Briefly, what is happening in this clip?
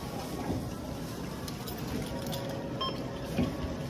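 Supermarket checkout: a barcode scanner gives a few short, high beeps as the cashier scans items, over steady store background noise.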